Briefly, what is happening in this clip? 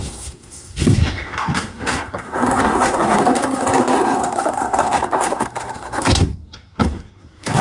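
A plastic dash cap scraping and rubbing over an old cracked truck dashboard as it is pushed, slid and lifted during a trial fit. The rubbing comes in long rough stretches with short pauses, and a few sharp knocks come through.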